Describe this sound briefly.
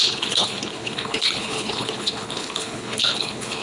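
Close-miked eating sounds of two people chewing food with their mouths closed: many short, irregular clicks over a faint steady hum.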